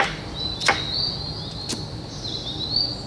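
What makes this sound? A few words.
knife chopping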